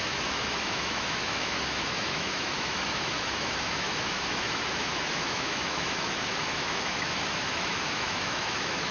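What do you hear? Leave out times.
Shallow river rushing over rocks: a steady, even rush of water.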